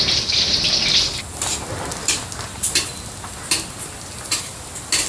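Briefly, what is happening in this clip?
Rain on a corrugated tin roof: a steady hiss with scattered sharp ticks and taps.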